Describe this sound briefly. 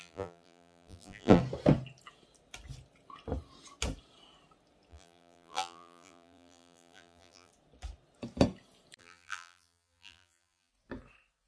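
Scattered clinks and taps of metal chopsticks and a spoon against ceramic bowls, with oxtail broth dripping and splashing as the soup is served into a bowl.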